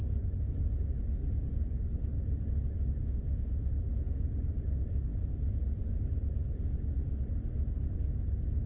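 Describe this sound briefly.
Steady low rumble of a Scania truck's diesel engine running, heard from inside the cab.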